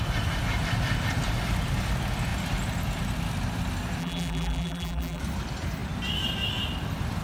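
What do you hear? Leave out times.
Road traffic running steadily with a low rumble, with vehicle horns sounding.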